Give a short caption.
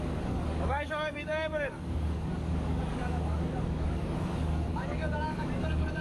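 A passenger launch's engines running with a steady low throb, under storm wind buffeting the microphone and rough water rushing past the hull.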